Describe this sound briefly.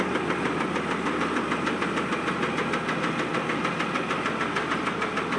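Tractor-powered rice mill running steadily: the tractor's engine drives the huller's belts and pulleys, giving a loud, unbroken mechanical din with a fast, fine rattle.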